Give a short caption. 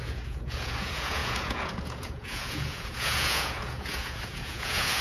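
A soaked sponge loaded with wet scouring-powder paste being kneaded and squeezed by gloved hands in a basin of suds: wet squelching and sloshing.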